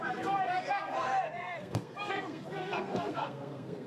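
Several people's voices talking and calling over one another, none of it clear words, with two sharp knocks about two and three seconds in.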